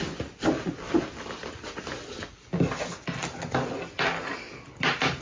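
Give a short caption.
Fabric of an Exo Mountain Gear K3 6400 backpack rustling and crinkling as it is packed, its straps and pockets handled, with a few sharp clicks and knocks scattered through.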